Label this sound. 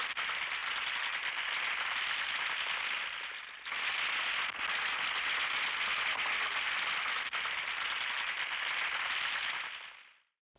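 applause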